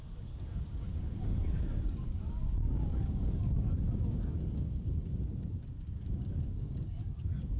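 Wind buffeting the camera microphone, a loud low rumble that swells about a second in, with faint distant voices of players calling on the pitch.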